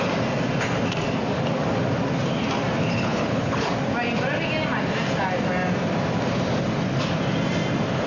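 Steady low rumbling drone of a commercial restaurant kitchen, with faint voices in the background and a few light clicks and knocks of food being handled.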